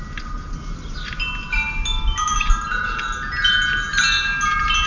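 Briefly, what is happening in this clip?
Wind chimes ringing, with many overlapping notes struck at irregular intervals and sustained.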